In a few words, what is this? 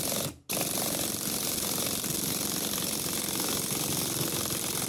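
impact wrench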